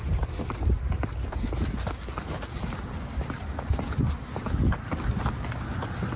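Footsteps on pavement with the knocks and rubbing of a handheld phone as its holder walks: irregular soft thumps and small clicks.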